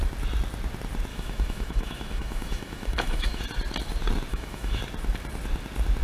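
Low wind rumble on an action camera's microphone, with two sharp clicks about three and three and a half seconds in.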